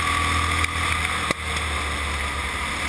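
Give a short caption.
Go-kart engine running at speed, heard from the driver's seat, with a low rumble underneath and occasional knocks.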